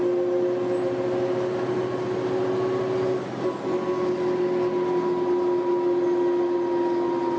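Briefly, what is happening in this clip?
Inside a New Flyer D40LF diesel transit bus under way: steady engine and drivetrain whine, its pitch slowly rising and falling with road speed, over road noise.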